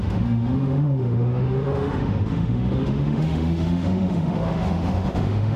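Race car engines running in the pit lane, a loud steady engine note that rises and falls a little in pitch.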